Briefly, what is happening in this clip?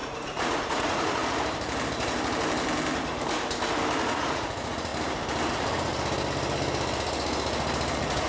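A 1979 John Deere 214 garden tractor's single-cylinder Kohler engine runs loud and steady, its speed rising and falling several times. It is running on a carburetor the owner calls worn out.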